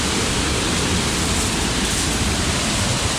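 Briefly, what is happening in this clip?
Steady rush of a waterfall and its stream pouring over rocks.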